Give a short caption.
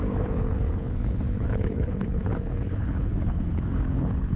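Dirt bike engine running under way at a fairly steady throttle, its pitch easing up and down as the rider works the throttle, heard from the rider's helmet camera with a low rumble of wind and road noise underneath.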